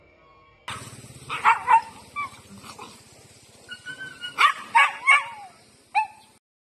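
Street dogs squaring off, giving a run of short, sharp barks and yelps with a brief high whine in the middle. The loudest cluster of barks comes near five seconds, and the sound cuts off suddenly just before the end.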